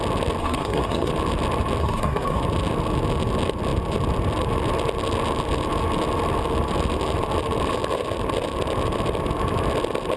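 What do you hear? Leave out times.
Downhill longboard's wheels rolling fast on asphalt with wind rushing past: a loud, steady rolling noise heard from a camera mounted on the board's deck.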